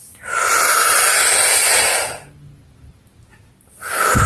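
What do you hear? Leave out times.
A woman breathing deeply and audibly through her mouth in a belly-breathing exercise.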